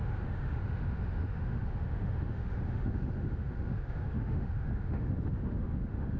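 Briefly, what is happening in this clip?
Steady wind rushing over the microphone of a camera on a road-racing bicycle at speed, with a constant rumble underneath and a few faint steady tones.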